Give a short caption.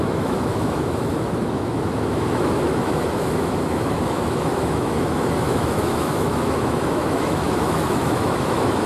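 Steady wash of sea surf rolling onto the shore.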